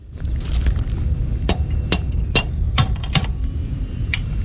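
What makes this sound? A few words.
wrench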